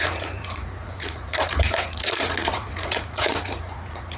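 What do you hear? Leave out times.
A trading card pack's wrapper being torn open and crinkled by hand, in irregular bursts of crackling.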